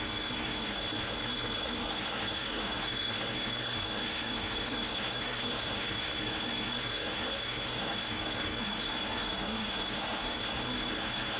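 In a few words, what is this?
machine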